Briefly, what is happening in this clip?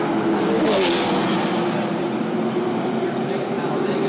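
A pack of NASCAR Camping World Truck Series race trucks running at full throttle past the catchfence on a restart, their V8 engines very loud.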